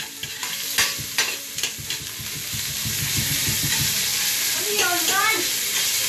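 Garlic and onion sautéing in hot oil in a metal stockpot: a steady sizzle, with a utensil clicking and scraping against the pot as it is stirred. The sizzle swells louder from about two seconds in.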